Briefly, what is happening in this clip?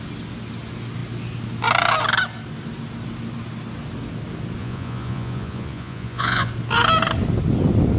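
Sandhill crane calling with its rolling bugle.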